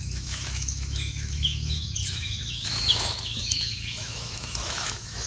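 Rustling and light clicks, as of hands and feet moving through forest leaf litter, with short bird chirps now and then over a low steady rumble.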